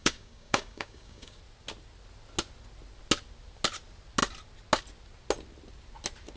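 A blade chopping into nipa palm fruit: a run of sharp strikes, roughly two a second at uneven spacing.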